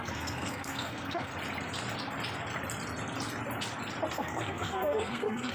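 Steady trickling water with scattered drips. A few short, soft calls come in about three and a half seconds in.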